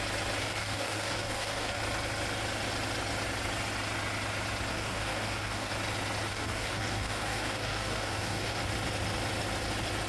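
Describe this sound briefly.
Hyundai Starex van's engine idling steadily, heard from underneath the vehicle, with a constant low hum.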